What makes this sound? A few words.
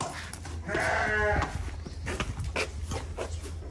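farm animal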